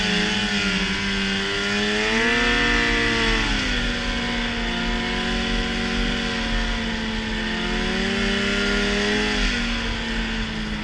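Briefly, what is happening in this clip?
Arctic Cat snowmobile engine running under way, its pitch rising and falling several times with the throttle. A steady rushing hiss runs underneath it.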